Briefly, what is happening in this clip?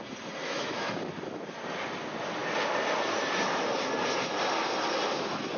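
Airbus A320-214's CFM56-5B turbofan engines heard from below on final approach.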